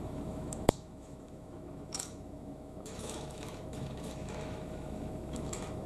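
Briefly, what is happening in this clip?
Plastic Lego bricks clicking and clacking as they are handled and snapped together: scattered sharp clicks.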